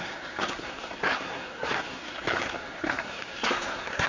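A hiker's footsteps on a gravel walking track: about six even steps, roughly one every 0.6 seconds.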